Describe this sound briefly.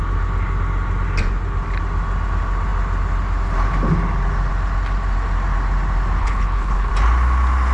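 Diesel engine of a John Deere 544J wheel loader running close by with a steady low hum.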